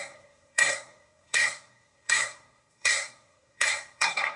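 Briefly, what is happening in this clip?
Hand hammer striking red-hot steel bar on an anvil face, drawing out a tong rein.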